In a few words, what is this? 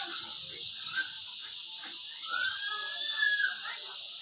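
insects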